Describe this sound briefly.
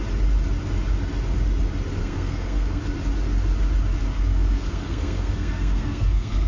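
Fuel-oil burner on a boiler running: a steady rumble of fan and flame with a constant hum.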